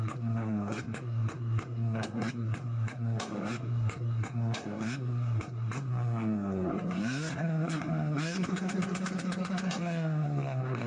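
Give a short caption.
Car engine held at a rev limiter.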